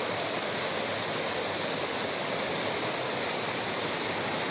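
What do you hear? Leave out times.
Small woodland waterfall's whitewater rushing over rock ledges close by: a steady, loud, even rush of water with no breaks.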